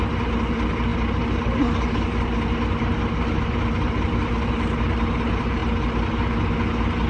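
A vehicle engine idling: a steady, unchanging hum with a few constant tones over a low rumble.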